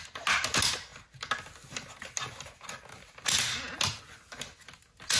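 Hard plastic clicks and knocks from a toy monster-truck stunt-dial playset being handled: the dial-mounted Dragonoid head is turned and clicks into its positions. About seven sharp clicks, some in quick pairs, spread over a few seconds.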